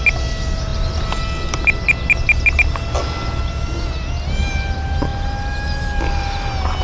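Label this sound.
RC plane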